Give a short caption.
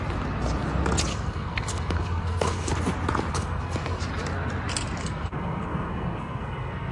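Tennis balls struck by racquets and bouncing on a hard court.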